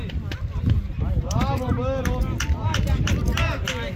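Football players shouting and calling to each other across the pitch, with a loud low rumble of wind on the microphone and a few sharp clicks.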